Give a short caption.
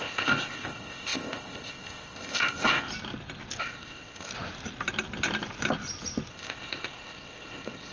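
Kitchen knife cutting limes on a thick wooden chopping board: irregular sharp knocks of the blade striking the wood.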